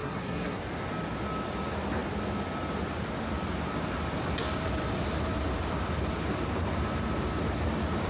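Steady low rumble of passing vehicles in the city, with a faint steady whine, growing slightly louder. One sharp click a little past halfway.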